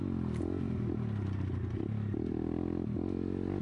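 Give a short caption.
YCF 125cc pit bike's four-stroke single-cylinder engine, ridden off-road: revs climb and drop back again and again as the throttle opens and closes.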